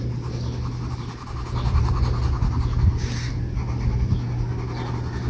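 Faber-Castell Ecolápis Neon coloured pencil shading on paper, a run of scratchy back-and-forth strokes that get louder from about one and a half seconds in.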